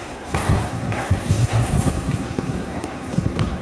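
A run of soft, irregular knocks and rustles starting about three-quarters of half a second in, with a sharper click near the end.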